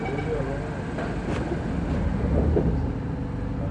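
Doors of an SMRT C151A Kawasaki train closing at a station stop: a steady high warning tone stops about half a second in, then the doors slide shut, with voices in the background.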